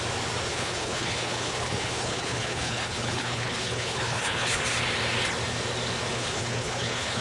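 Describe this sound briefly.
Steady mechanical hum and hiss of a fish shop's aquarium air pumps and filters, with a constant low hum underneath.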